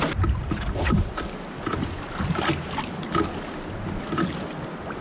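Pedal-drive skin-on-frame canoe moving on calm water, with a low rumble of water along the hull and a faint squeak that repeats about once a second.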